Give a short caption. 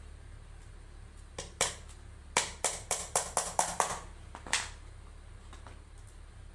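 Small hammer tapping small nails into a wooden box covered with an embossed sheet.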